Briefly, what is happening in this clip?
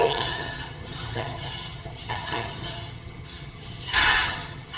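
A woman breathing out hard, one sharp breath with each lift of a pair of dumbbells in a bent-over exercise.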